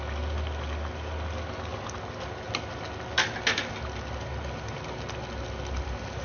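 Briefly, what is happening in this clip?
Bamboo-shoot stew bubbling at a simmer in a stainless steel pot, over a low steady hum.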